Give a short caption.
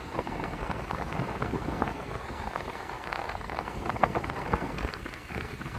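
Rumble and wind noise from a moving vehicle, with wind buffeting the microphone.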